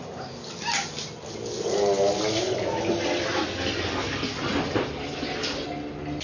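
Water running from a garden hose, splashing onto wet tiles and into an inflatable paddling pool. A young child whimpers briefly about one and a half seconds in.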